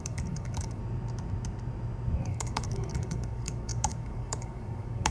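Typing on a computer keyboard: irregular keystrokes, with a steady low hum underneath.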